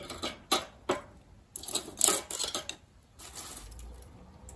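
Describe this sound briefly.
Charcoal (briquettes mixed with ogatan binchotan) lighting in a chimney starter, crackling and ticking irregularly as it catches.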